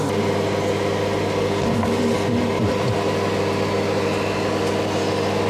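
Samsung MG30T5018 grill microwave oven running on its Grill Fry combination setting, giving a steady hum.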